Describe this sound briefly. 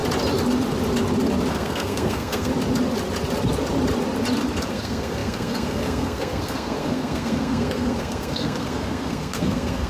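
Birds calling.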